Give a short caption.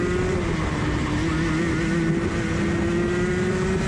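Rotax Junior Max Evo kart's 125cc two-stroke single at speed on track, heard from onboard. The revs climb slowly along the straights and fall back for the corners.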